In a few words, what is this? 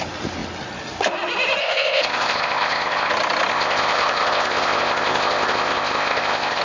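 diesel engine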